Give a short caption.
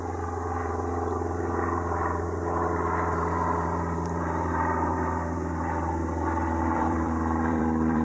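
An airplane engine droning overhead, a steady hum whose pitch shifts a little a few times as it passes.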